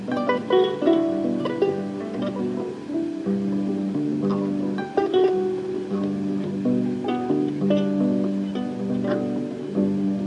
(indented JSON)
{
  "title": "Le Plateau-Mont-Royal, Montreal, QC, Canada - Improvisation from a stranger who play a modified electracoustic kora in the park Lafontaine",
  "date": "2016-09-05 03:14:00",
  "description": "Improvisation from a stranger who play a modified electracoustic kora in the park Lafontaine\nREC: DPA 4060, AB",
  "latitude": "45.53",
  "longitude": "-73.57",
  "altitude": "41",
  "timezone": "America/Toronto"
}